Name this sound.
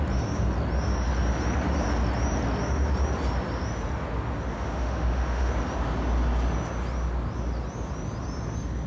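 traffic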